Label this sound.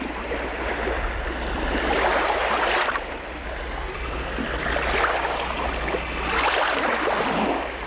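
sea waves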